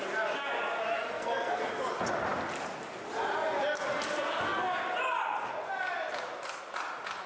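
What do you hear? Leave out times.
Crowd and cornermen shouting indistinctly in a large hall during a cage fight, with scattered thuds of strikes landing and bodies hitting the canvas.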